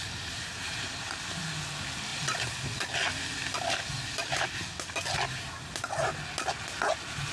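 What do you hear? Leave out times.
Metal spatula scraping and clanking against a steel wok while snail meat and chilies are stir-fried, with a steady sizzle from the hot oil.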